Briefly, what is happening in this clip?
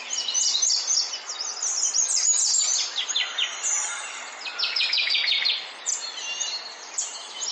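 Computer keyboard typing in short, quick bursts.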